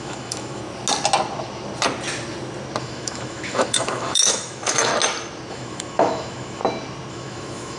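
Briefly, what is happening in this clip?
Steel clamps, a wrench and a steel block clinking and clanking on a steel machine table as they are loosened, moved and lifted off, in a string of separate sharp knocks.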